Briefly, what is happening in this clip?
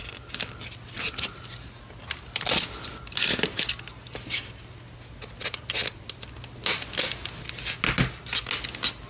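Utility knife blade cutting and scraping into a thick white block, in short strokes at irregular intervals, a few much louder than the rest. The blade is dull, too blunt to cut through cleanly.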